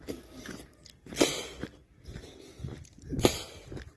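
Footsteps on a wet dirt-and-gravel track, uneven crunching steps with two louder ones about two seconds apart.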